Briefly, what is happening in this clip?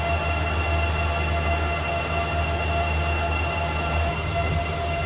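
Cooling fans of several Bitmain Antminer ASIC mining rigs running together.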